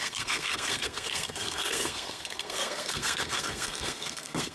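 Cleaver blade scraping and slicing along a grass carp fillet on a wooden cutting board: quick, repeated rasping strokes, with one heavier knock of the blade near the end.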